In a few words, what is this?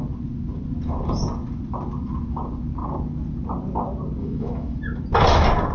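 door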